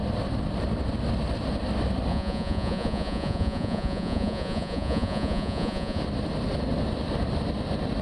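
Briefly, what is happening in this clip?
Griffon 12000TD hovercraft running on its pad, its engines, lift fans and ducted propellers making a loud steady drone while systems are tested.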